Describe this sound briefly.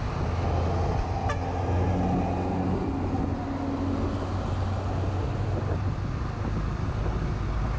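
Heavy highway traffic with trucks passing: a continuous rumble of engines and tyres, with deeper engine drones rising and fading.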